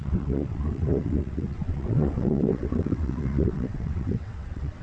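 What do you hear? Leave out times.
Wind buffeting the microphone: an uneven, gusty low rumble that comes and goes.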